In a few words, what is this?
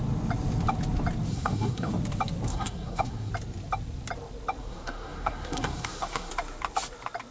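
turn signal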